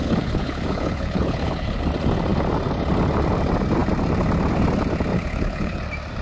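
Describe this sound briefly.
Eicher 480 tractor's diesel engine running steadily while pulling a rotavator.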